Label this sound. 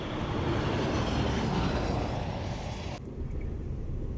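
truck traffic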